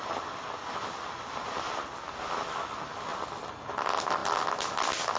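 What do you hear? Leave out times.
Small consumer fireworks burning: a steady hiss of a spark fountain.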